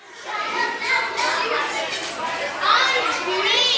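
Many children's voices chattering and calling out over one another, fading in at the start, with a high rising squeal near the end.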